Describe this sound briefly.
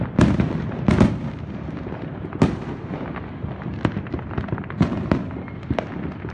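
Many fireworks and firecrackers going off at once: a constant crackle of pops, broken by sharp loud bangs of aerial shells.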